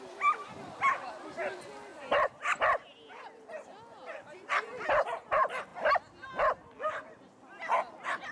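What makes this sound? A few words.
dog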